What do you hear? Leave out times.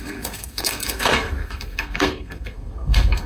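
Black plastic switch handle on the arm of an Epple BS 125 GS metal band saw being gripped and worked, giving irregular clicks and short rattles.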